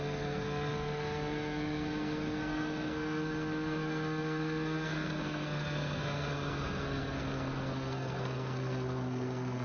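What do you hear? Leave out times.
Bambino go-kart engine heard from onboard, running hard throughout.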